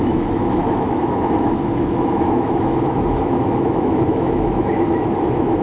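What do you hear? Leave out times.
San Diego Trolley light-rail car running steadily, heard from inside the car: a continuous rumble with a steady hum from the drive, and a few faint clicks from the wheels on the track.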